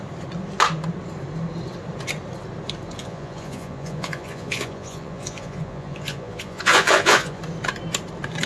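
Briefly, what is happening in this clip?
Small cardboard candy boxes being set down and handled, each landing with a sharp tap, a dozen or so in all.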